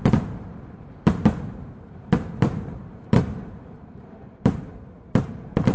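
Festival rockets (cohetes) exploding, about a dozen loud sharp bangs at uneven intervals, some in quick pairs, each trailing off in an echo.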